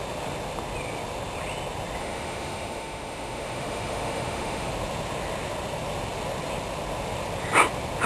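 Steady outdoor background noise with no distinct source, then near the end several short, sharp dog barks or yips.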